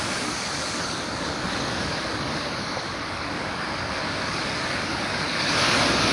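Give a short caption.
Waves washing in and wind blowing across the microphone.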